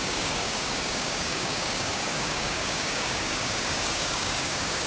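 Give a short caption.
Steady rushing of the Shaki waterfall and the river below it: an even, unbroken roar of falling water.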